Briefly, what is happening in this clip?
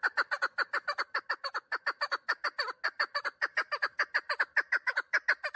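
Chukar partridge calling.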